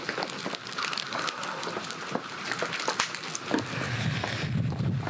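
Scallops in their shells sizzling in butter and soy sauce on a charcoal shichirin grill, with dense crackling pops. A low rumble comes in about four seconds in.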